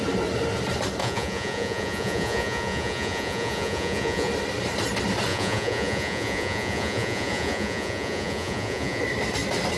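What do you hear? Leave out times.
Kawasaki-built R211 subway car running between stations, its Alstom OptONIX IGBT-VVVF traction inverter whining in several tones over wheel and rail noise.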